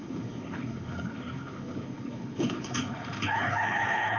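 Rooster crowing, faint: a fainter crow early on and one long held crow starting about three seconds in. A few faint sharp clicks in between.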